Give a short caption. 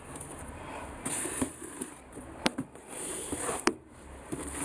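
Rustling handling noise as knit sneakers are moved about in a cardboard shoe box.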